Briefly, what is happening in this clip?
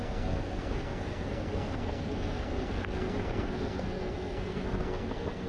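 Mountain bike rolling downhill on a gravel road: steady tyre noise on the loose gravel with small scattered knocks from the bike, and wind on the camera microphone.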